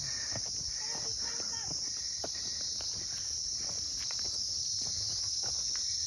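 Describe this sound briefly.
A steady, high-pitched chorus of insects, shrilling without a break, with footsteps scuffing and crunching on a loose stony trail.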